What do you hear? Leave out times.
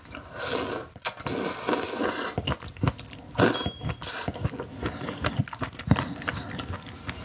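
Close-miked slurping and wet chewing of raw sea cucumber intestines, a dense run of sticky mouth clicks and short slurps.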